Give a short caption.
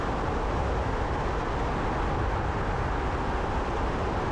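Steady rumble and hiss of a car driving along a road, tyre and engine noise that stays even throughout.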